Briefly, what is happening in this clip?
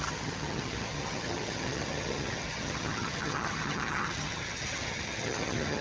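Caspian Sea surf breaking and washing on a beach, a steady rushing noise, with wind buffeting the microphone.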